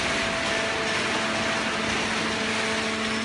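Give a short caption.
Fully automatic horizontal hydraulic cardboard baler and its chain feed conveyor running.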